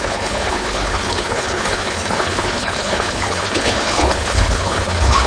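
Watery ridge gourd curry simmering uncovered in a nonstick pan, with a steady soft bubbling and a few small pops near the end.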